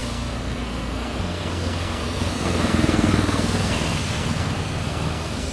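A steady rushing noise that swells to its loudest about halfway through and then eases off, over low sustained tones that change pitch in steps.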